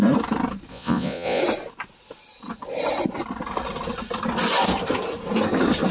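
Irregular rustling and small knocks from a handheld camera being moved around a truck cab, with a louder rustle about four and a half seconds in.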